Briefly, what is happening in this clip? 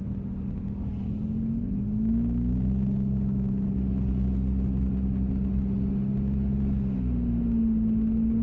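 Engine and road noise of a moving car heard from inside its cabin: a steady engine hum whose pitch steps up and down several times as the car speeds up and eases off.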